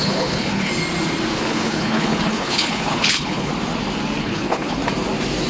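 Cardboard box being opened and handled, with a brief papery scrape about three seconds in, over a steady low mechanical rumble.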